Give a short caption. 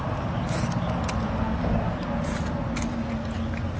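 Eating sounds: a person slurping and chewing long strands of leafy greens, with short wet mouth clicks every so often, over a steady low hum.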